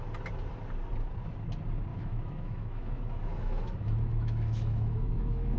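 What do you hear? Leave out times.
John Deere 6140M tractor's diesel engine running steadily under load, heard from inside the cab while pulling a field cultivator, with scattered sharp clicks and rattles.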